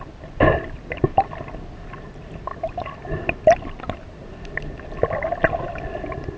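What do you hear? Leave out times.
Water sloshing and gurgling heard muffled through a GoPro's waterproof housing while snorkeling.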